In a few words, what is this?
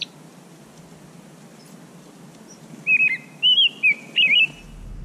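songbird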